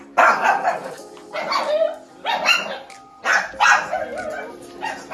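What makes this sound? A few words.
dog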